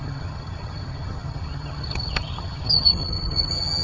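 Recorded broad-winged hawk call played through a phone speaker from a bird app: one high, thin whistle with a short rising start, about three seconds in, lasting about a second.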